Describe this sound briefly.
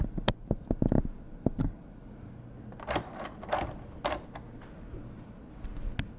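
Handling noise around a phone and handheld camera: scattered sharp clicks and a few short rustles, with no steady tone.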